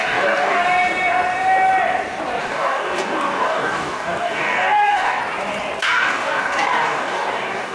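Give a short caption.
Voices calling out around a baseball field throughout, broken by sharp pops of pitched balls smacking into the catcher's mitt.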